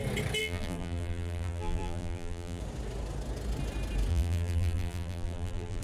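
Busy city street traffic: vehicle engines giving a steady low rumble, with a short car-horn toot right at the start and faint brief horn-like tones about two and four seconds in.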